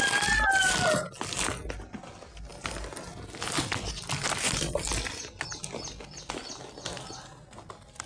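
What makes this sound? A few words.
rooster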